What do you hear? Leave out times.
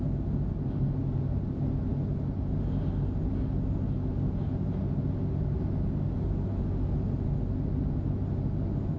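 Electric suburban train running, heard from inside the carriage: a steady low hum and rumble from the wheels on the rails.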